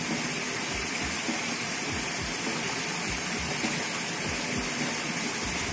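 Water rushing through a fish-pond sluice gate in a steady, loud gush. Irregular low splashes and knocks run under it as hands work in the water.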